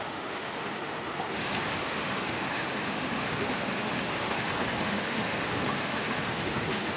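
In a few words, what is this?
spring water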